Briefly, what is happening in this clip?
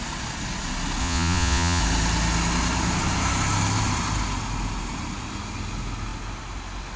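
Articulated Mercedes-Benz Citaro city bus running at a stop.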